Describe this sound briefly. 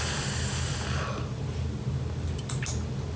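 A person's breath close to the microphone.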